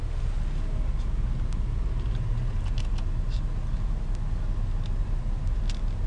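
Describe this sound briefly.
Steady low rumble of a car heard from inside its cabin, the engine and road noise of city driving, with a few faint clicks scattered through it.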